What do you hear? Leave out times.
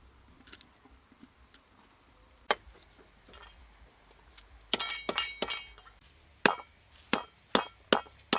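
Lemongrass stalks being struck on a wooden chopping board.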